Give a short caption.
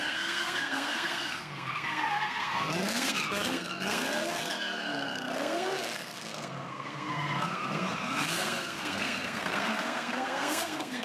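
BMW E46 drift car doing donuts.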